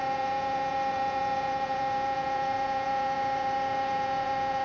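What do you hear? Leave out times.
Steady, loud machine hum with several even pitched tones, unchanging while the robot arm moves.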